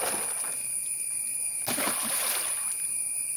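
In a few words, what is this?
fishing net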